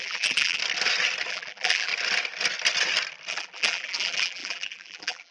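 Large plastic building blocks clattering as they tumble out of a Bruder toy dump truck's plastic tipper onto each other. It is a dense run of clicks and knocks, then a few separate clacks near the end.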